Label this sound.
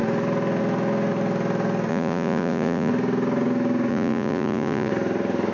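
motorcycle engine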